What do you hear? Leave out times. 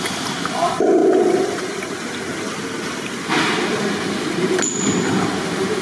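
Indistinct voices of people talking, over a steady background noise.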